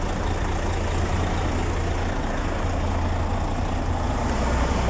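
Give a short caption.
Fast highway traffic going past, trucks and cars rushing by one after another in swelling waves of road noise, with wind on the microphone.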